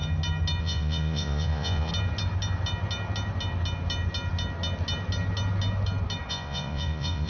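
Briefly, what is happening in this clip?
Railroad crossing bell ringing steadily with evenly repeated strikes, the crossing activated by a long switching train on the adjacent track.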